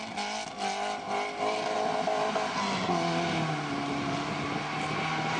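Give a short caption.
Rally car engine at high revs as the car drives a gravel stage, its pitch climbing and dropping several times with gear changes and lifts off the throttle.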